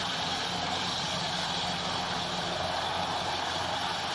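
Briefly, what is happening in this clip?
Airbus H225M Super Cougar twin-turboshaft helicopter hovering low and setting down: a steady rotor thrum over turbine whine.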